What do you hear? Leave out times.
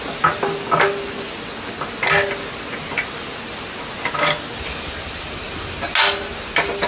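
Metal tools and parts clinking and knocking against the cast-iron block of a 1115 diesel engine during hand assembly: scattered single taps.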